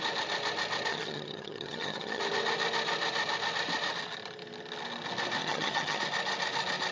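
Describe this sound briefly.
Drill press running, its bit cutting into a steel axle shaft with a steady mechanical whine. It cuts in two long spells.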